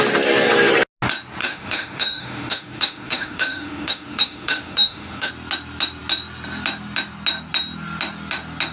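A hand hammer strikes a short steel tube on an anvil in a steady run of about three blows a second, each blow a sharp metallic hit that rings. Before and after the hammering comes a brief stretch of a file rasping on steel.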